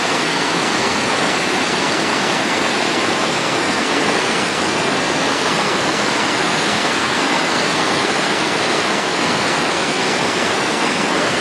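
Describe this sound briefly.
Steady rush of the Uruguay River's white-water rapids and small waterfalls pouring through a narrow rock channel.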